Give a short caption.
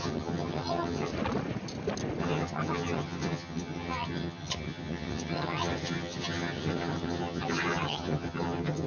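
Small metal battery-terminal hardware (bolts and washers) being handled and fitted.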